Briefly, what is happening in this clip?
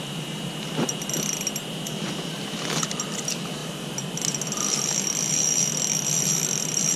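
Spinning reel being cranked in bouts to bring a hooked fish up through an ice hole.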